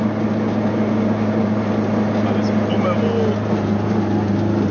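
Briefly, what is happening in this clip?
Goggomobil's small air-cooled two-stroke twin engine running at a steady speed, a constant droning hum heard from inside the car's cabin while driving.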